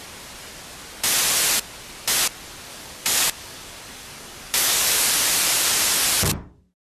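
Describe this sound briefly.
Television static hiss that jumps louder in short surges several times.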